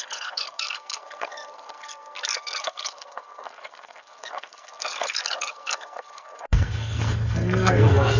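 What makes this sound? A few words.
wind noise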